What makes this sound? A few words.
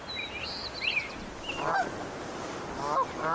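goose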